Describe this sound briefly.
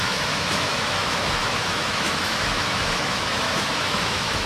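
River water rushing steadily, an even unbroken hiss, from a stream running high in flood.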